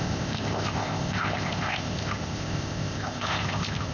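Macaques swimming in a pool, their movements making a few short splashes of water, clustered around one to one and a half seconds in and again around three seconds in, over a low steady rumble.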